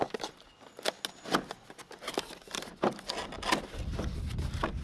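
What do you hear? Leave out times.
A cardboard box being handled and opened by hand: lid flaps pulled loose, with many sharp clicks, taps and scrapes of cardboard.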